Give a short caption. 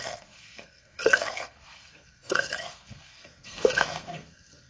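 Hand pump drawing water out of a toilet bowl through a hose pushed into the drain.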